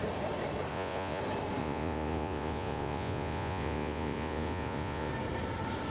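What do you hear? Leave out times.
BNSF grain train of covered hopper cars rolling past, steel wheels rattling and clicking over the rail joints.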